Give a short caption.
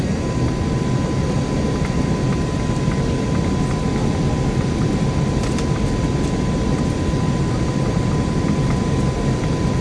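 Steady engine and airflow noise of an Embraer E175 airliner, from its two General Electric CF34 turbofans, heard from inside the plane.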